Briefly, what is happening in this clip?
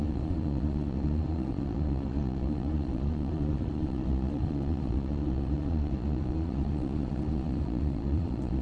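Airbus A319 cabin noise heard from a seat over the wing on low final approach: engine and airflow noise making a steady, even low rumble, with a faint thin high tone running through it.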